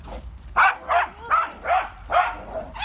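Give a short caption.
A small dog barking.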